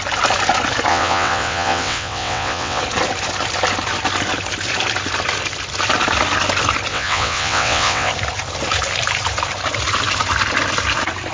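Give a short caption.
Water running from a PVC pipe tap and splashing onto watermelons and into a metal basin as they are washed by hand.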